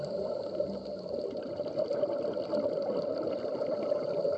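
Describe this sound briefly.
Underwater sound picked up through an action camera's housing during a scuba dive: a steady muffled hum and wash.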